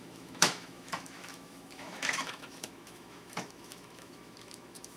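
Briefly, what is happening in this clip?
Gift wrapping paper and cardboard toy boxes being handled: scattered crinkles and rustles with light knocks.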